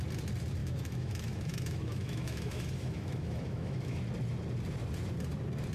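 Steady low rumble of a tram running along its track, heard from inside the passenger car.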